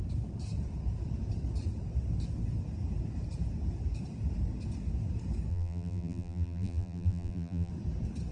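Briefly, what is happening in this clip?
Steady low rumble of engine and airflow noise inside the cabin of an Airbus A380-800 climbing out after takeoff, with faint light ticks now and then.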